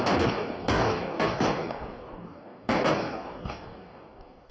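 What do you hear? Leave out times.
Fireworks barrage going off.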